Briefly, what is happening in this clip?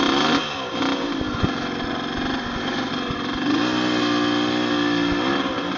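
Off-road dirt bike engine revving unevenly.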